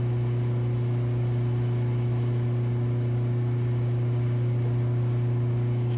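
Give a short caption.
A steady low mechanical hum that holds one pitch and level throughout, from a running machine such as a shop fan or compressor motor.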